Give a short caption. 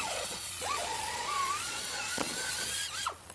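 Power drill running with a high whine.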